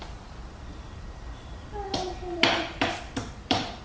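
Hammer driving a nail into the wood of a birdhouse kit: four quick blows, starting a little past halfway.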